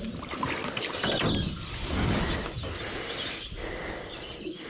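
Knocks and bumps in a small aluminium boat as hands work the Yamaha 15 outboard's cowling and tiller, the sharpest knock about one and a half seconds in and a duller thump shortly after.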